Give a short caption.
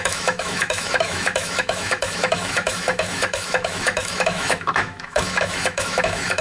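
Two abrasive sharpening stones of a Wicked Edge guided sharpener scraping in fast, even strokes along both sides of a clamped knife blade: a steady rasping rhythm.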